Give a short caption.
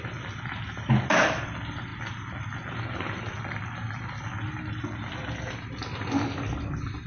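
Spiced tuna roe curry simmering and bubbling in a small non-stick pan, stirred with a wooden spatula.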